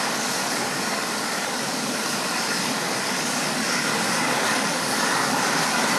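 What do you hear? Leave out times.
Eurocopter EC135 rescue helicopter starting up: its turbine whine climbs slowly in pitch, and the sound grows steadily louder.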